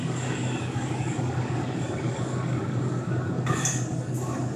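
Steady low hum of a welding machine and workshop between welds, with a brief crackle of a short arc tack on the stainless steel nearly four seconds in.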